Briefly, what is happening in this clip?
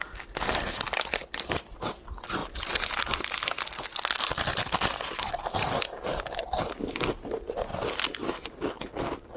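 Close-miked crunching bites and chewing of a crispy rolled wafer egg roll, with the thin plastic wrapper crinkling in the hands.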